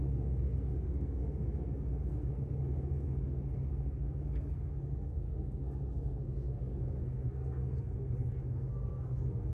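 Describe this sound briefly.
Cabin noise of an ATR 72 turboprop on its landing rollout: a steady, loud, low drone from the engines and propellers.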